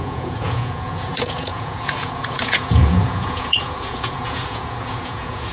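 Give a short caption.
Handling noise from a plastic car remote key fob being moved and set down on a table.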